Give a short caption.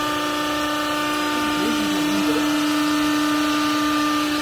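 Hydraulic power pack of a vertical used-clothes baler, its electric motor and pump running with a steady hum.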